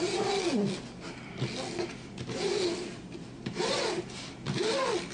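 A folded piece of paper rubbed in about five strokes over the plastic release film of a diamond painting canvas, each stroke with a short squeak that rises and falls in pitch, pressing the film down flat.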